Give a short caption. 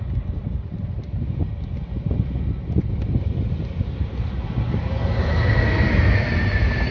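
JR freight train approaching behind an electric locomotive.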